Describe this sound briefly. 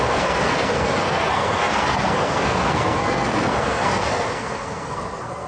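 Great Western Railway Intercity Express Train (Hitachi bi-mode multiple unit) passing close by at speed.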